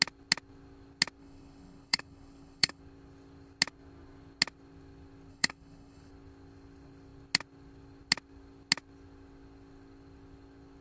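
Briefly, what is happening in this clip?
Computer mouse clicking.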